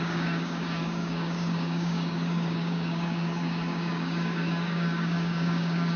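Electric random orbital sander running at a steady speed and constant pitch while sanding the repaired fibreglass keel of a boat hull.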